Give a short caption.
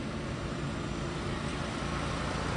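Small engines of riding lawn mowers and a four-wheeler driving past in a slow procession.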